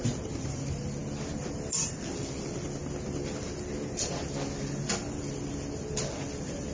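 A few short, sharp clicks over a low steady hum; the loudest click comes about one and a half seconds in, with fainter ones spread through the rest.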